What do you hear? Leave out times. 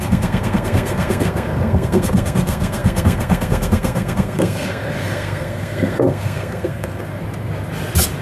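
Pencil sketching on paper: scratchy strokes and rubbing as lines are drawn, broken by a few sharp knocks.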